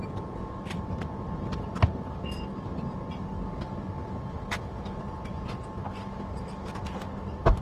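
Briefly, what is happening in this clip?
Pressure washer running steadily with water spraying: a constant motor hum under spray noise.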